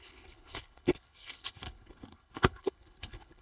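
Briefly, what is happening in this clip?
Oracle cards being shuffled and handled: irregular soft clicks, snaps and rustles of card stock.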